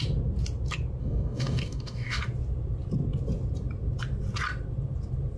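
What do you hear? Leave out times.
Hands squishing and kneading thick slime loaded with foam beads: irregular sticky crackles and pops, some sharp and loud.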